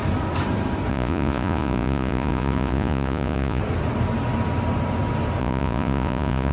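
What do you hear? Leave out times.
Steady low mechanical drone of an airliner's ground and air-conditioning machinery heard at the jet bridge and boarding door.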